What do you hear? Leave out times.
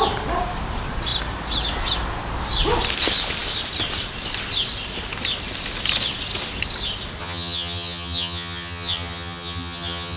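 Small birds chirping.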